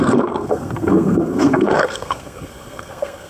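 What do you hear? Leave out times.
Scuba diver's exhaled breath bubbling out of the regulator, heard underwater.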